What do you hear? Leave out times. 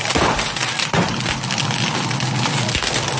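Pyrotechnics crackling in a dense, continuous stream of small pops.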